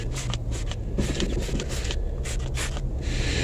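A few faint, short hissing squirts from a plastic trigger spray bottle of Turtle Wax Luxe Leather cleaner and conditioner, sprayed onto a vinyl truck dashboard.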